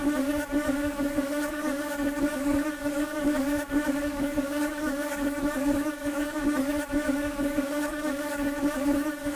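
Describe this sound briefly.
Fly buzzing: one steady buzz that wavers slightly in pitch.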